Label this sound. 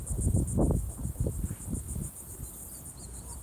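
insect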